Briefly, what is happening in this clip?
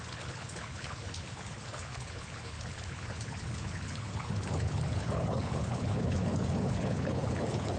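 Steady rain falling.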